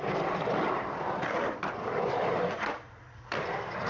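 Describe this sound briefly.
Skateboard wheels rolling and grinding on concrete bowls and ramps, with sharp knocks as the board and trucks hit the surface. The rolling noise breaks off abruptly several times and starts again.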